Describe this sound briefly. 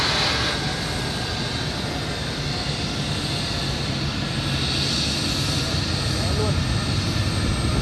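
Boeing C-17 Globemaster III's four Pratt & Whitney F117 turbofans while taxiing.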